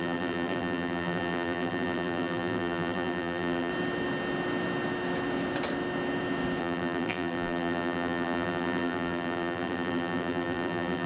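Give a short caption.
Electric trains standing at a station platform, their onboard auxiliary machinery (air-conditioning units and blowers) giving a steady whirring hum with a low drone and high steady whines.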